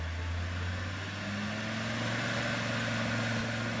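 Land Rover Discovery 2 Td5 diesel engine revved from idle: its pitch rises about one and a half seconds in and holds at higher revs. The engine is running with its EGR valve partially stuck open, which makes it blow black smoke under revs.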